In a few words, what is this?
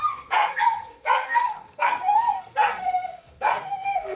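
dog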